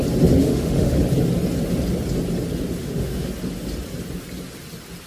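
Rainstorm with a low rolling rumble of thunder that dies away over several seconds and cuts off shortly before the end, leaving faint rain hiss.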